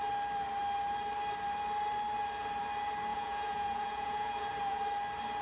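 Electric stand mixer running at a steady speed, beating pumpkin bread batter in its metal bowl, with a constant motor whine.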